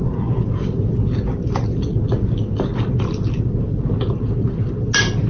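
Wet chewing and soft mouth clicks of a person eating a mouthful of instant noodles. A short, sharp, louder sound comes about five seconds in.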